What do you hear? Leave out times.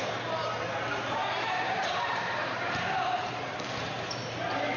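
Indoor futsal game in a large echoing hall: players and spectators shouting and calling, with the ball being kicked and bouncing on the wooden court.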